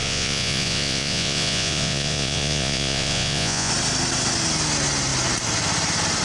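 Ride-on lawn mower's engine running close by, its pitch dropping as it slows about two-thirds of the way through.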